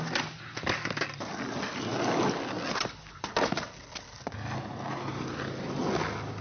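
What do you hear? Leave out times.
Skateboard wheels rolling over rough asphalt and concrete, with many sharp clacks and smacks of the board hitting the ground as tricks are tried on a concrete bank.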